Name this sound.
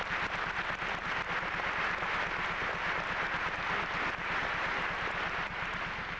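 audience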